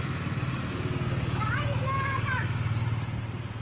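A small engine idling steadily with a low, even pulse, with a child's voice calling over it about halfway through.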